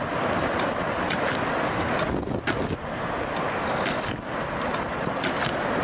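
Steady rushing wind from the storm, with a few sharp clicks scattered through it.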